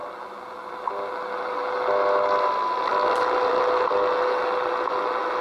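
A shortwave time-signal broadcast on 10 MHz, WWV, heard through the Eton Elite Executive radio's speaker. It is a steady tone with a short tick each second over static hiss, and the signal grows stronger about one and a half seconds in.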